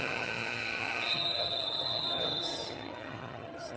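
Gym scoreboard buzzer sounding for the end of the quarter, cutting off about one and a half seconds in. It is overlapped by a high, steady referee's whistle blast of about a second and a half. Voices carry in the hall underneath.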